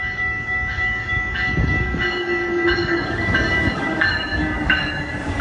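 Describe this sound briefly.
Amtrak passenger train hauled by a Siemens Charger diesel locomotive approaching and passing at speed.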